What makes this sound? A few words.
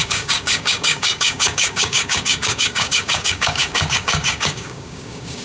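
cat toy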